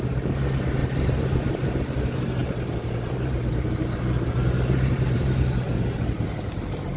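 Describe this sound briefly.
Snowmobile engine running steadily at a fairly high, even pitch.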